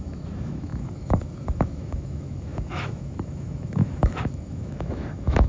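Irregular light knocks and taps, about half a dozen, with a louder thump near the end, over a low steady hum.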